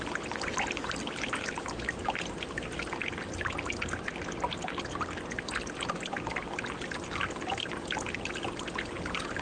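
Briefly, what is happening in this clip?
Tiered garden fountain running: water spilling from the upper stone bowl into the basin below with a steady trickling splash.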